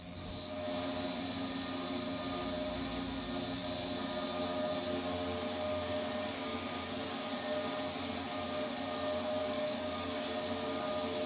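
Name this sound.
CNC mill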